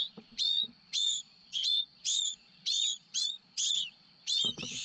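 Nestling songbirds begging for food: a string of short, sharp, down-slurred high calls about two a second, running into a longer overlapping burst near the end.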